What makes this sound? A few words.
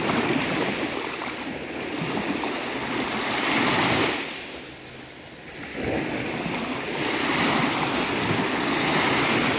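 waves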